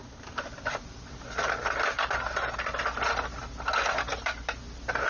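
Small metal hand tools clattering and clinking together as they are rummaged through, in three short bursts of rapid clicks.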